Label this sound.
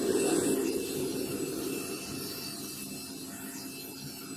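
gas burner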